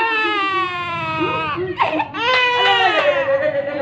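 Infant crying hard in two long wails, each falling in pitch, with a quick gasp for breath about two seconds in. This is the crying of a baby in pain from a fresh vaccination injection.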